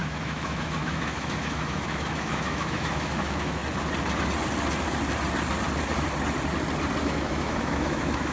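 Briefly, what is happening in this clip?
Rice combine harvester with a Hino 195 turbo diesel engine running steadily under load.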